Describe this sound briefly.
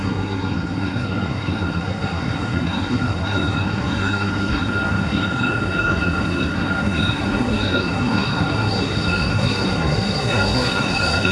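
VIA Rail GE P42DC diesel locomotive and its coaches rolling slowly into a station stop, the engine rumble growing steadily louder as the train approaches.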